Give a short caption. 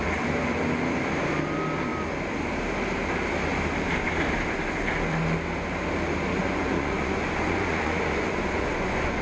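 Interior noise of a Mercedes-Benz Conecto G articulated city bus on the move: a steady low engine drone with road and cabin rattle noise.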